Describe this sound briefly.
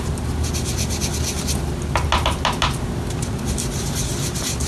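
Foam finger dauber dabbing ink onto a small die-cut card circle.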